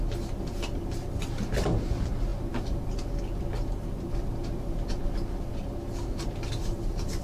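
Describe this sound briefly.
Baseball trading cards flicked off a stack one after another, a run of faint light ticks and slides.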